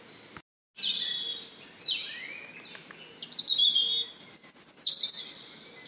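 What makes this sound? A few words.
bird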